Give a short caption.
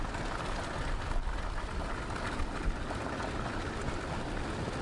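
Steady rushing noise of water and wind with a deep, fluctuating rumble, starting suddenly a moment in.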